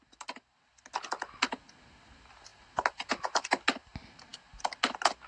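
Keyboard typing: quick keystroke clicks in four short runs, with brief pauses between them.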